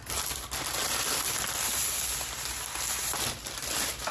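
Packaging wrapper crinkling and tearing as it is pulled open by hand, with one sharp snap a little over three seconds in.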